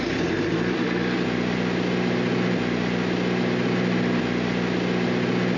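Cummins generator set's engine coming up to speed in its first second after a manual-run start, then running steady at rated speed. It runs loud.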